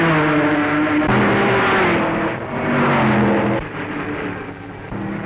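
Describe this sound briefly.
1930s Grand Prix racing car engines running at high revs, their pitch rising and falling as the cars come past, with a few short dips in loudness between passes.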